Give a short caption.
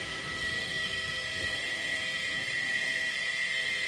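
A steady, high-pitched mechanical whine over a hiss, holding several fixed pitches without change.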